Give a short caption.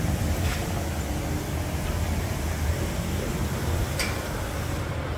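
Steady low rumble of background noise with no clear single source.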